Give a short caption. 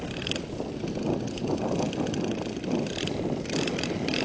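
Engine of a large RC MXS aerobatic plane running at low throttle as it lands and rolls out on grass.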